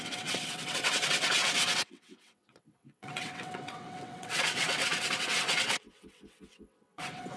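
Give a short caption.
Hand sanding along the freshly trimmed edge of a plastic cutlery tray with sandpaper, smoothing the cut. It comes as bursts of rubbing strokes.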